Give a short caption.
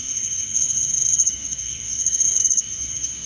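Night insects trilling in steady pulses.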